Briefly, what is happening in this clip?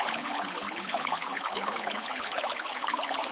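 Running water trickling and babbling steadily, like a small stream, with a fine, even splashing texture and no pauses.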